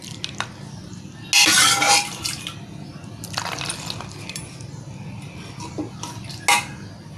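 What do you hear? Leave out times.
Steel spoon clinking and scraping against a stainless steel plate of boiled peas and potatoes, in scattered knocks.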